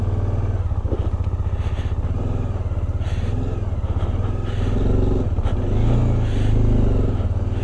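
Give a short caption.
Bajaj Dominar 400's single-cylinder engine running steadily as the motorcycle rides slowly over a loose, rocky track, with frequent knocks and rattles from stones under the tyres and the jolting bike.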